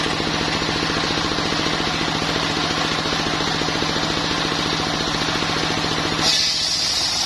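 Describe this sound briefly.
A homemade engine-driven circular sawmill running. The blade spins with a high whine.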